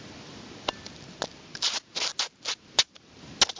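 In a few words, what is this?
high heels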